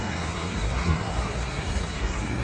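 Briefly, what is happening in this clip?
Street traffic heard through a phone's microphone while walking: a steady rumble of cars and engines.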